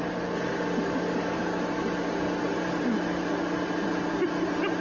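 Steady electric hum of workshop machinery, holding level throughout, with a few faint short sounds in the second half.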